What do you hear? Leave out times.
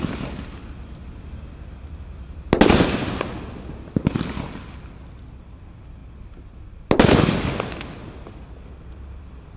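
Speed Trap 13-shot consumer fireworks cake firing.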